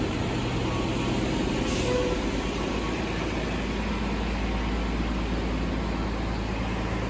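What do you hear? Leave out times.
Pace 2022 Eldorado National Axess transit bus running, heard from inside the cabin: a steady low engine and road rumble.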